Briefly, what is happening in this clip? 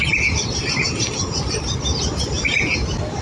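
Small birds chirping on and off, with a few sharp clicks of pebbles knocking against each other in the hand.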